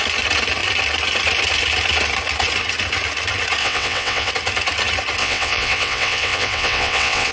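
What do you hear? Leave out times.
Addi Express Kingsize circular knitting machine being cranked steadily, its needles clattering round the ring as the test piece knits off and drops free of the needles.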